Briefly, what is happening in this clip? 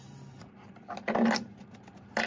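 Light ticks and faint scraping of a fine steel tool working a white-gold ring in a bench vise.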